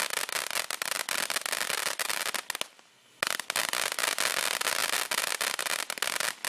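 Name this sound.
firework fountain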